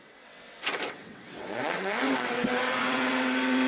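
Peugeot 208 VTi R2B rally car's four-cylinder engine, heard from inside the cabin, revved up about two seconds in and then held at steady high revs, ready for the launch off the start line. A sharp click partway through the held revs as first gear is selected.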